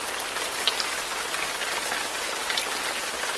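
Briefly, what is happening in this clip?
Steady rain falling, an even hiss with a few sharper individual drop hits scattered through it.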